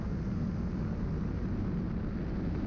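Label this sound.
vehicle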